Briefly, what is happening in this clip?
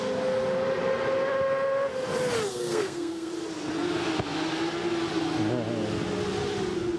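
Racing motorcycle engines running at high revs as several bikes go along the circuit at once.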